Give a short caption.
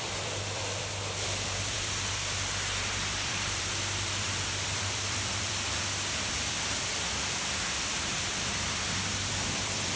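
Christ Genius Vitesse rollover car wash's high-pressure jets spraying water against a car.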